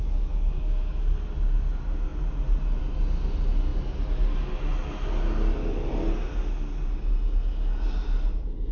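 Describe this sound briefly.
Battery-powered BRIO toy steam locomotive running along wooden track close to the microphone: a steady low rumble of its motor and wheels.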